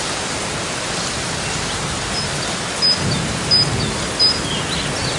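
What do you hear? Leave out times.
Open-air ambience.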